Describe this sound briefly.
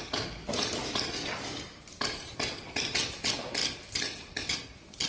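Footsteps crunching over rubble, broken brick and shards of roofing sheet: dense runs of sharp crunches and clinks, pausing briefly a few times.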